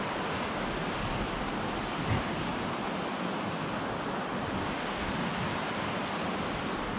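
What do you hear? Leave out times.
Water pouring steadily over a low concrete weir, a constant rushing noise.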